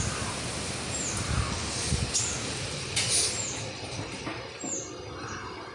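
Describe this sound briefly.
Wind in the trees.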